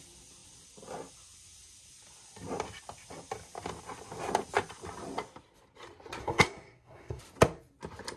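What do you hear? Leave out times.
Irregular rustles, scrapes and taps of cardboard packaging and plastic wrap being handled: an electric toothbrush box slid out of its sleeve and opened, and its parts lifted out.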